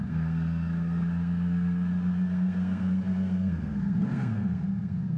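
Yamaha XSR900's inline three-cylinder engine running at a steady cruising pitch under a rider, with wind rushing past the helmet. About three and a half seconds in, the engine note drops and then climbs back up.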